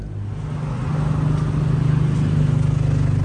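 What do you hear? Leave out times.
A motor vehicle passing by.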